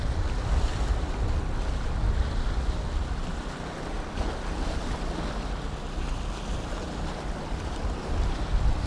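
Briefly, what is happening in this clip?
Gulf surf washing and splashing against granite jetty rocks, with wind buffeting the microphone in low rumbles.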